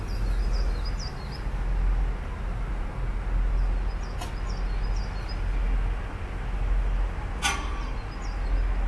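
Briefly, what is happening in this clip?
Wind buffeting the microphone: a low rumble that swells and falls.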